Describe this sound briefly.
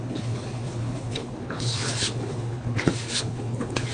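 Large stainless steel mixing bowl knocking and scraping on a stainless steel worktable as crumbly dough is tipped and scraped out of it.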